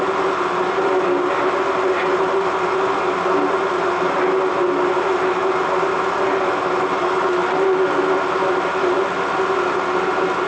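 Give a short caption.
Steady mechanical drone with a constant low hum, unchanging in level throughout.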